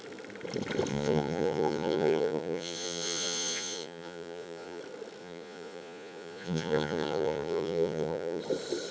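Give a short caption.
Scuba diver breathing through a regulator underwater. Each breath is a short hiss on the inhale.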